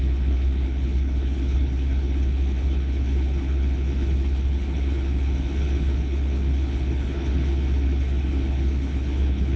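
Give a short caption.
Light aircraft's piston engine and propeller running steadily in flight, heard loud inside the cockpit as a constant low drone.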